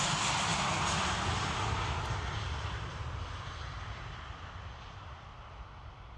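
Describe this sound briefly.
Twin-engine jet airliner at takeoff power on its takeoff roll. The engine noise.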